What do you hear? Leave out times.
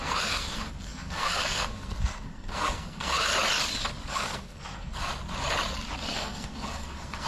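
WLtoy 144001 1/14-scale electric RC car being driven hard, its motor and drivetrain whirring in about a dozen short bursts as the throttle is worked.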